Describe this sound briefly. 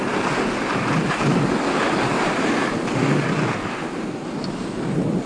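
Skis sliding and scraping over groomed snow on a fast downhill run, with wind rushing over the microphone, a steady, rough noise that swells and eases.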